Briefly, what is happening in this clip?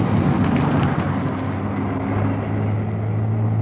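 Street traffic with a car engine running as a saloon car drives along.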